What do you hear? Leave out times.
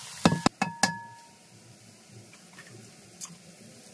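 A spoon stirring and scraping chopped ginger frying in oil in a wide metal pan, with repeated clinks against the pan that ring briefly, over a low sizzle.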